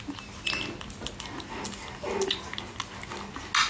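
Soft wet clicks and smacking from a two-week-old puppy's mouth as it licks oral deworming syrup, with one sharp click near the end.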